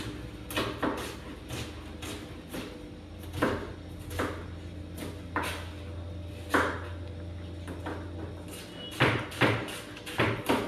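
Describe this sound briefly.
Knife chopping onions on a plastic cutting board: irregular knocks of the blade striking the board, often in quick runs of several strokes.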